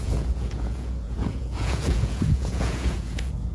Moving bed sheets